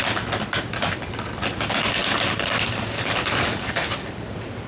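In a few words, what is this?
clicking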